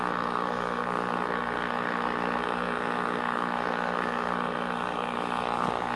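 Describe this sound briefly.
Vintage Philips R17T530 hybrid valve TV running.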